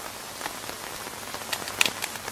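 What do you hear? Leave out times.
Steady rain pattering on a tent's fabric roof.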